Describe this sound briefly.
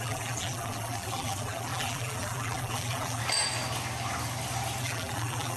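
Bath tap running into a filling bathtub, a steady rush of water.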